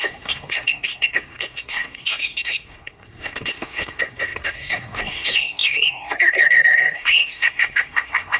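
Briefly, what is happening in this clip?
Caged Javan myna (jalak kebo) chattering without a break: a fast run of clicks, harsh squawks and short whistles that rise and fall.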